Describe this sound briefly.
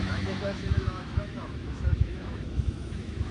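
Busy city street ambience.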